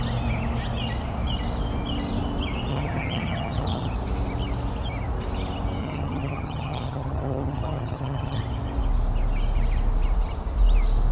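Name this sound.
bird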